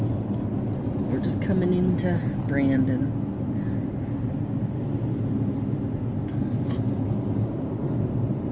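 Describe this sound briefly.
Steady road and engine noise heard inside a moving car's cabin.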